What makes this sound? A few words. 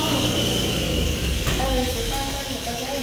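printing press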